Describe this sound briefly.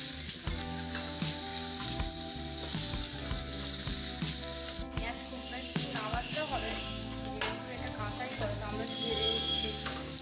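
Chopped onions sizzling as they fry in hot oil in a non-stick kadai, with the spatula clicking and scraping against the pan as they are stirred.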